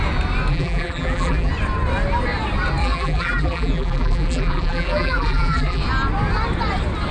DaJia Riverside Park, Taipei City - Children play area
Children play area, Holiday, Sunny mild weather, Binaural recordings, Zoom H4n+ Soundman OKM II
Taipei City, Taiwan, 16 February 2014